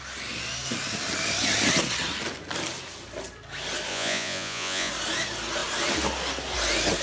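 Arrma Kraton 6S RC truck's brushless electric motor whining, rising and falling in pitch as it is throttled up and back off, over a rush of tyre noise on the dirt.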